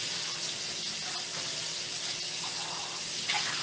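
Kitchen tap running steadily into a stainless steel sink, the stream splashing as hands rinse dishes under it.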